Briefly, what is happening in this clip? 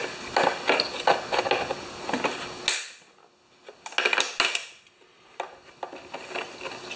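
Pliers and hands working a plastic carburetor vent tube and intake housing loose on a Tecumseh mower engine: scattered sharp clicks, snaps and knocks of tool and hard plastic, with short pauses between them.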